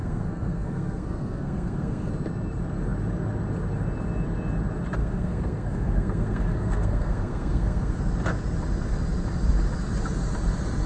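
Steady low road and engine rumble of a moving car, heard from inside the cabin, with a few faint ticks.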